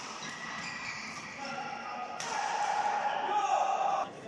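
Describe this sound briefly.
Badminton rally in a large hall: repeated sharp racket strikes on the shuttlecock, players' shoes squeaking and stamping on the court mat, and voices, all echoing.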